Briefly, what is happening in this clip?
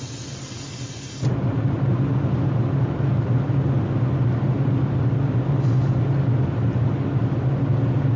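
Airbrush spraying paint onto a small plastic model part.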